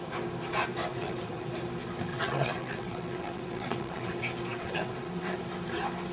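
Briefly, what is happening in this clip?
Two dogs at play, a large shaggy black dog and a small dog, making short scattered dog sounds.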